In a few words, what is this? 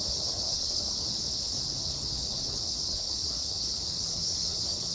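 insects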